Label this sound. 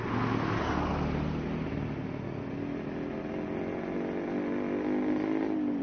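turboprop aircraft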